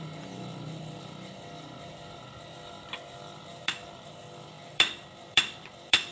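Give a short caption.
A hand hammer forging a red-hot steel blade on an anvil.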